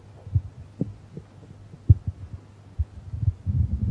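Soft, low thumps and bumps at irregular intervals, about eight in four seconds, the loudest about two seconds in and a small cluster near the end, over quiet room tone in the press room.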